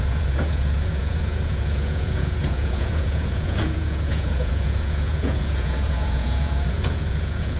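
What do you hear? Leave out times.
Diesel engines of a Komatsu hydraulic excavator and a six-wheel dump truck running steadily with a low drone while the excavator digs and loads soil into the truck.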